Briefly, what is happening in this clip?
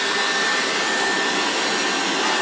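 Tesvor S6 robot vacuum cleaner running as it drives over tile floor: a steady whir of its suction fan and brushes with a faint steady whine.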